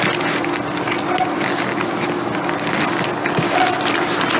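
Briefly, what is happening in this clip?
Hands rummaging in a black leather bag: metal zipper pulls and fittings clicking and rattling, and the leather and its contents rustling.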